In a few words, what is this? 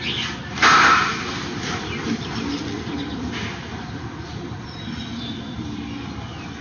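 birds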